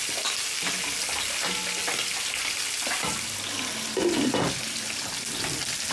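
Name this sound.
frying fish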